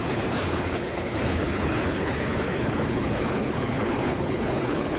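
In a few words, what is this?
freight train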